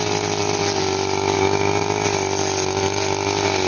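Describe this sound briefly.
Backpack petrol brush cutter engine running steadily at high revs while its blade cuts rice stubble.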